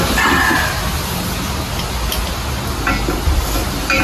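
Light metal clicks and ticks from fire pit parts and a screwdriver as screws are fitted: a sharp click right at the start, then a few faint ticks, with more small clicks near the end.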